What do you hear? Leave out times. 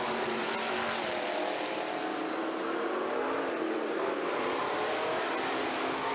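Several street stock race cars' engines running hard in a race, a steady loud drone with engine notes rising and falling as the cars go by.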